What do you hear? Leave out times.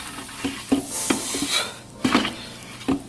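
Irregular metal-on-metal clinks and knocks with some scraping as a 4L80E transmission's center support assembly is lowered into the case and worked down until it seats fully.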